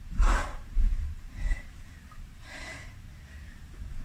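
A person breathing hard during floor exercise: one forceful breath about half a second in, then two fainter breaths, with a few soft low thumps.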